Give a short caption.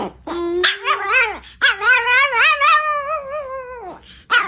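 Chihuahua howling: a run of long cries that waver up and down in pitch, with short breaks between them.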